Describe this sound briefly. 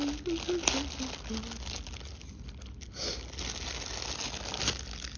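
Clear plastic bread bag crinkling and rustling as it is handled and opened.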